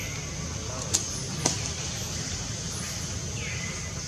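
Forest ambience with a steady high-pitched drone, faint short chirping calls near the start and again near the end, and two sharp clicks about half a second apart a little over a second in.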